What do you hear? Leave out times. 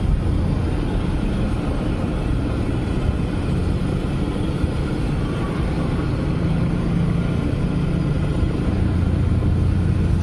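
Batter-coated tofu deep-frying in a huge wok of oil, sizzling and bubbling steadily over a continuous low rumble of road traffic and engines.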